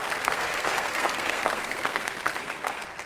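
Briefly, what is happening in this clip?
Audience applauding with many hands clapping.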